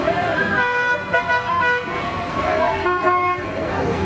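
Bluesmobile's horn honking as the car rolls past, two held toots: the first about a second in and lasting about a second, the second shorter, past the three-second mark. Voices of the onlookers are heard around the toots.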